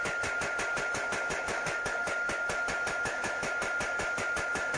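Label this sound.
power hammer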